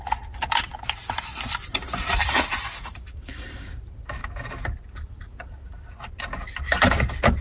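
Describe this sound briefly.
Hands handling a plastic interior trim panel and a wire-harness connector.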